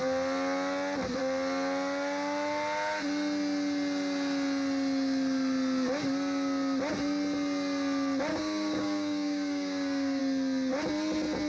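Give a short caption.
Triumph Street Triple 765's three-cylinder engine through a Zard short stainless slip-on exhaust.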